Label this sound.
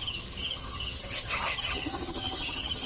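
frog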